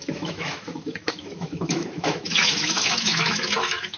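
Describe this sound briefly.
Kitchen tap water splashing into a plastic basin of leafy greens in a stainless steel sink. It comes in spells.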